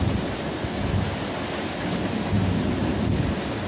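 Thunder rumbling in several rolling swells over a steady background hiss.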